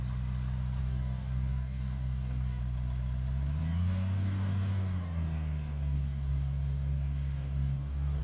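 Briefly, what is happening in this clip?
Rotax 915 turbocharged flat-four engine of a gyroplane running at low power while taxiing, growing louder as it comes closer.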